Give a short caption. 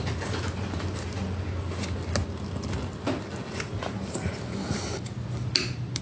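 Scattered light metallic clicks and clinks of a screwdriver against the small-engine oil pump and its bolt while the oil line is worked on, over a low steady hum.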